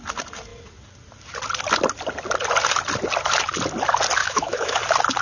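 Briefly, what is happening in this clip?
Water sloshing and splashing in a plastic tub as a hand swishes a toy through foamy water.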